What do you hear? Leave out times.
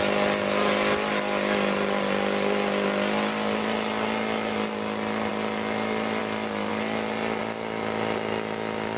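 O.S. FS-30S, a 5 cc single-cylinder four-stroke model aircraft engine, running steadily with its propeller spinning, holding an even pitch.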